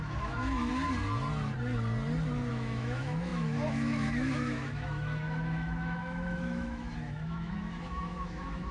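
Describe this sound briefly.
Car engine, heard from inside the cabin, held at high revs through a drift with tire squeal.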